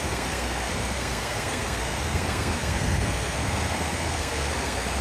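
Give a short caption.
Heavy rain pouring steadily onto trees and rooftops, a dense even hiss.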